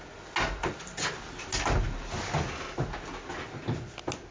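Footsteps on a wooden deck, irregular steps about every half second, with a sharp click near the end.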